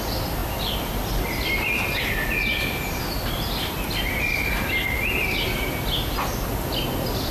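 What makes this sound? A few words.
sparrow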